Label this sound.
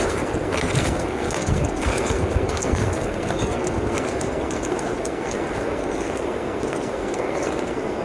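footsteps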